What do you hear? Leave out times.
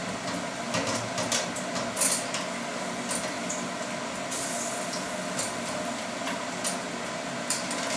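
Spatula knocking and scraping against a wok as a lump of butter or margarine is stirred while it melts, a series of sharp clicks and taps over a steady background hum.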